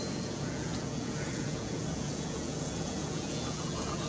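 Jet engines of a Boeing 777F freighter at climb power, a steady low rumble as the aircraft climbs away after takeoff.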